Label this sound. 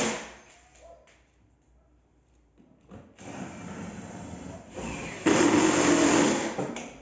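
drill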